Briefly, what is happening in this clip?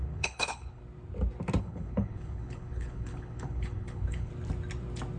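Kitchen clatter of a spoon, bottle and ceramic bowl and plate being handled while seasoning is poured and mixed.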